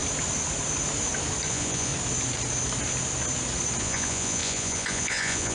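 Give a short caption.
Steady high-pitched insect chorus.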